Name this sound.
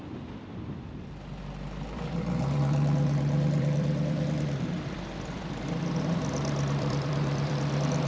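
car engine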